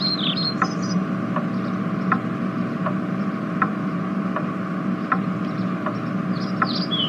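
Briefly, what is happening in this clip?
Room ambience.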